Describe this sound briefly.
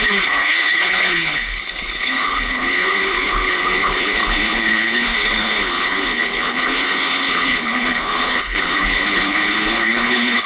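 Kawasaki KX65's small two-stroke single, fitted with a Pro Circuit expansion pipe and silencer, revving up and down as the dirt bike is ridden.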